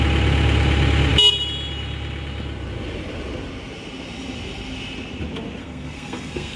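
Komatsu PC130F excavator's diesel engine running steadily, broken off abruptly about one and a half seconds in by a brief high tone, after which a fainter low engine hum fades away and leaves quieter, low-level sound.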